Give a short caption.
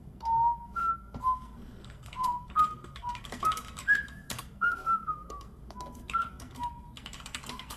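A person whistling a meandering tune in short clear notes, some sliding a little in pitch.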